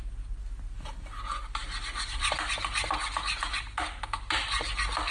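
Metal spoon stirring thick mayonnaise dressing in a bowl: a wet scraping that starts about two seconds in. Sharp clicks of the spoon knocking against the bowl run through it, the loudest twice around four seconds in.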